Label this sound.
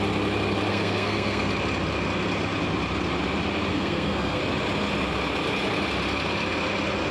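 diesel locomotive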